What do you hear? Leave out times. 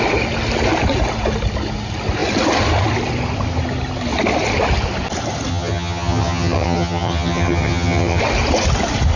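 Small waves lapping and washing over sand and rocks at the edge of a calm bay, in soft irregular splashes.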